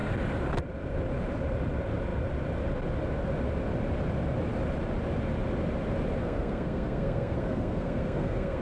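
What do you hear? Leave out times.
Motorcycle engine running steadily under way, mixed with rushing air noise, heard from the rider's seat.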